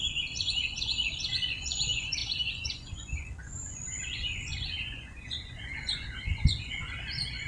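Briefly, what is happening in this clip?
Wild birds chirping and singing.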